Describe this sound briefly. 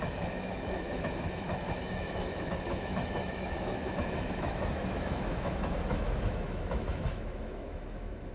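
Double-headed steam train, LMS Royal Scot 46100 and BR Britannia 70000, running past at low speed.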